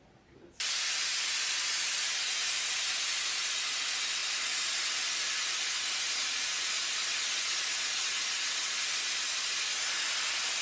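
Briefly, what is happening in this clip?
Compressed air from a Northstar 8-gallon air compressor blowing out through an air gun.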